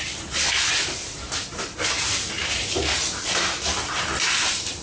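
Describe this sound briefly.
Yellow craft paper being folded and creased by hand: soft, irregular rustling and crackling, with several sharper crinkles scattered through.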